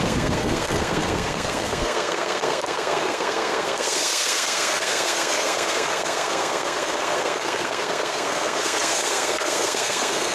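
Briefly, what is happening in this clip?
Hot oil and spice mixture sizzling steadily in a clay pot over a wood fire.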